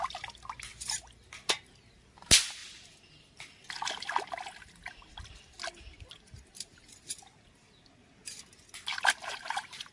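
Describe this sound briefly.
Pond water sloshing and splashing in several short bursts as raw fish pieces are rinsed by hand at the water's edge.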